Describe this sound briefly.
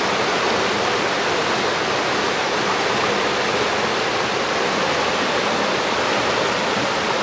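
Water of Greer Spring, a large Missouri spring, rushing and churning as it pours out of a cave mouth.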